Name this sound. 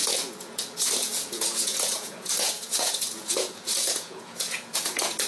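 dog claws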